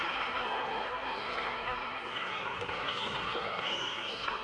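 Basketball game play on an indoor court: the ball bouncing, with several short, high squeaks, typical of sneakers on the hardwood, over a steady background noise of the hall.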